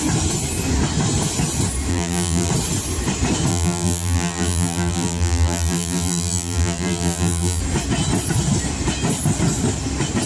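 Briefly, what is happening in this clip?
A train rolling past with a steady clatter of wheels over the rails. The noise holds loud for most of the stretch.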